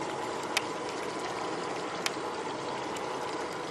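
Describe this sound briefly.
Water lapping and trickling, with a few sharp clicks or splashes.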